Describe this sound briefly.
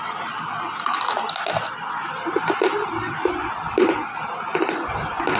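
Slate pencil being bitten and chewed.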